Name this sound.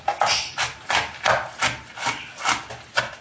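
knife chopping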